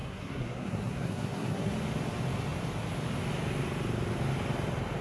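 Steady low rumble with a hiss over it: background motor-vehicle noise.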